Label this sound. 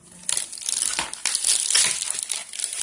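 plastic bag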